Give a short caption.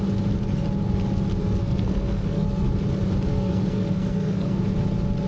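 Tractor engine running steadily under load while pulling an in-line ripper through the ground: an even drone that holds one pitch throughout, over a constant rushing noise.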